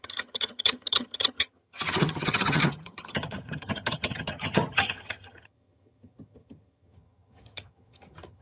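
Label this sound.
hand tools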